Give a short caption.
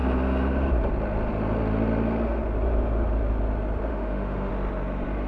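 Motorcycle engine running under way with a steady low rumble of road and wind noise.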